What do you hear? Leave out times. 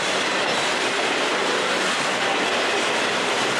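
Freight cars of a CN manifest train rolling past: a steady, continuous clatter and rumble of steel wheels on the rails.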